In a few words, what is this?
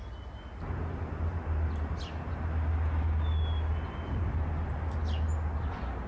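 birds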